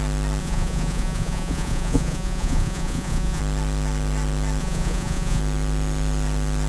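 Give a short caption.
Steady electrical mains hum, low and unchanging with a stack of overtones.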